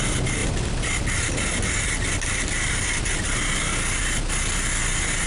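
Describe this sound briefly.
Rust-Oleum aerosol spray can, fired through a clip-on trigger handle, hissing steadily as it sprays paint.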